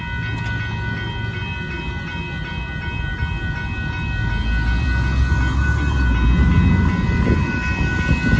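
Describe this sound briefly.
Railroad crossing warning bell ringing steadily over the fading low rumble of the departing freight train.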